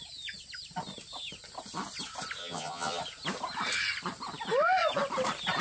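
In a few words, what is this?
chicken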